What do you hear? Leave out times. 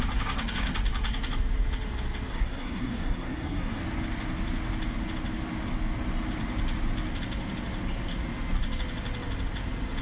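Solaris Urbino 12 city bus heard from inside the passenger cabin: a steady engine and drivetrain rumble, with a hum whose pitch shifts now and then and occasional knocks and rattles.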